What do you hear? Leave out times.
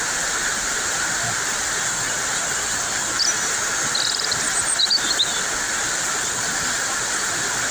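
Heavy rain falling steadily.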